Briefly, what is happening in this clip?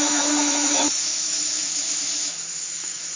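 Angle grinder running with its abrasive disc grinding the cut metal edge of a piece of an old frying pan.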